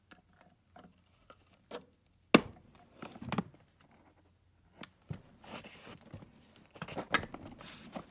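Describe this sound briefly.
Piston rings being worked off a diesel engine piston with ring expander pliers: scattered small metallic clicks and taps, rustling handling, and one louder knock late on.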